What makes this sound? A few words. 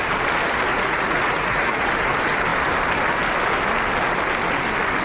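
applause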